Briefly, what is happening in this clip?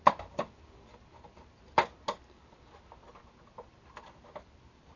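Plastic retaining clips on a GM truck instrument cluster's clear lens and front bezel snapping loose as the piece is unclipped by hand. The sound is a series of sharp plastic clicks.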